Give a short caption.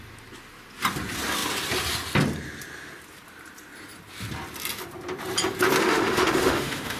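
Metal drawers of a large tool cabinet being pulled open and pushed shut.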